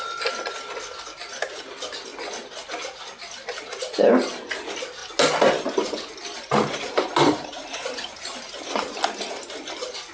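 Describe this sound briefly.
Mechanical twin-bell alarm clocks being handled and set down on a shelf.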